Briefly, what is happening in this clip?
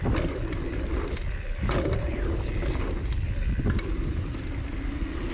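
Mountain bike ridden fast down a dirt trail, heard from a camera on the rider.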